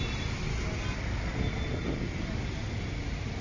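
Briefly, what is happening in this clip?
Busy city road traffic: a steady rumble of engines and tyres, with vehicle horns tooting briefly several times.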